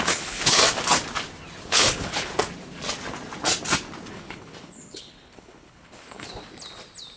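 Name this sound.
plastic sheet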